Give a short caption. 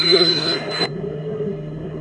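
Cordless electric drill running at a steady speed with a high whine, spinning a pompano teaser fly as it is tied.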